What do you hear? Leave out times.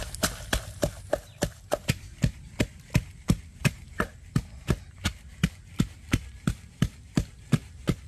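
Wooden pestle pounding red chilies, garlic and coarse salt in a wooden mortar.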